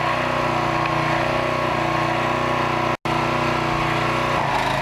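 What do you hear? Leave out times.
A small engine running steadily at a constant speed.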